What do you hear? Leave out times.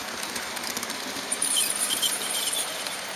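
Märklin HO-scale model train running along the layout's track: a steady rolling rattle of wheels on rail with scattered clicks and a faint hum that comes and goes.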